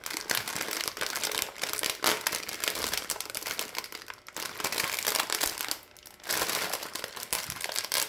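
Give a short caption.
Thin plastic grocery bags and packets crinkling and rustling as they are handled and groceries are pulled out.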